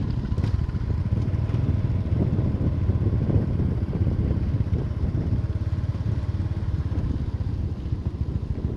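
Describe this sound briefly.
Motorcycle engine running steadily, heard from the rider's own bike, with a constant low rumble and scattered clicks and rattles from the rough dirt road.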